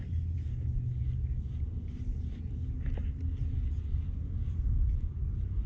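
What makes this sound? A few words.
rumble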